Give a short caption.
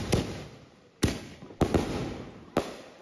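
Consumer aerial fireworks bursting overhead: about seven sharp bangs at uneven intervals.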